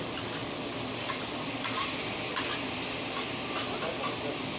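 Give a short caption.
Food sizzling on a teppanyaki griddle, with the chef's metal spatula tapping and scraping against the steel plate.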